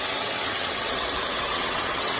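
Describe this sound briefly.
A power tool spinning a buffing pad to polish a plastic headlight lens with toothpaste. It runs steadily, a hiss with a thin high whine, its tone swelling and easing slowly.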